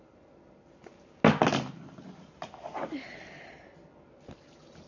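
Handling noise from a fidget spinner trick: a sudden loud thump with a short clatter about one and a half seconds in, then a few lighter knocks and rustling.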